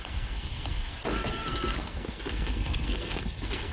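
Low wind rumble on the microphone with irregular clicks and knocks, the sort that footsteps and crew handling gear make; everything gets louder after an abrupt change about a second in.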